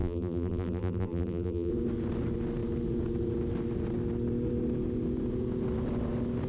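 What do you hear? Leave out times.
MV Agusta Dragster RR's three-cylinder engine running at a steady cruise, with wind rushing over the microphone.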